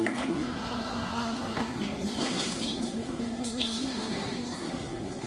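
Water moving and dripping in an inflatable birth pool, under a steady low hum.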